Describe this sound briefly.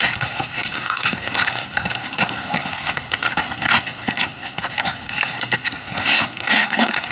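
Plastic pen packaging crinkling and tearing as it is opened, in sharp, irregular crackles and short rustles.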